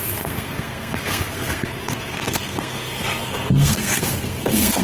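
Scattered light clicks and knocks from people moving about and handling things around a wooden crate, with one heavier thump a little past halfway.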